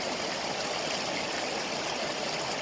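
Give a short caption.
Shallow, rocky river rapids rushing and splashing close by in a steady, even rush of water.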